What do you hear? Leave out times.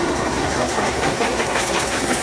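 Vintage Lokomo jaw rock crusher plant running, driven by its Caterpillar diesel engine.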